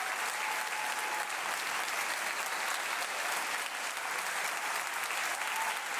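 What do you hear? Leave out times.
Applause from a crowd: many hands clapping in a dense, steady patter.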